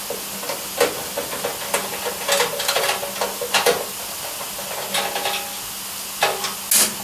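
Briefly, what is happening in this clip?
Irregular small clicks, knocks and rattles of hands working in a furnace's wiring and sheet-metal cabinet as a capacitor and its wire leads are disconnected.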